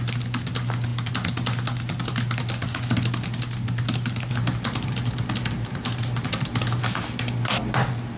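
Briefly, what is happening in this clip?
Sounds of making a cappuccino: a ceramic mug set down on a stone counter with a few clinks, a hiss.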